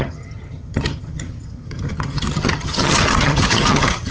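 Plastic bag crinkling and rustling as it is handled, loudest near the end, with a sharp click at the start.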